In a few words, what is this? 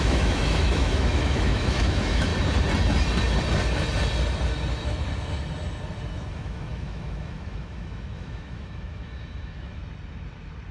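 freight train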